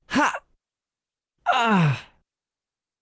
Sound effects > Human sounds and actions
Soft Male Vocal, Short Pained/Exhertion Groans - Vocal Efforts
recording of my own voice via a Neat King Bee v1 going into an Audient Evo 4 about 10 different variations of short grunts, sighs, etc, i tried to include a 'finisher' type KO sound at the end! credit and letting me know about project uses is awesome, but not necessary!
human, voice, efforts, vocal, male